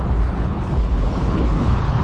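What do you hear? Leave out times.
Seafront street ambience: a steady low rumble of wind buffeting the microphone, mixed with passing traffic.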